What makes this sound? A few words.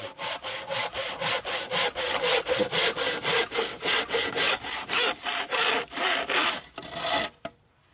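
saw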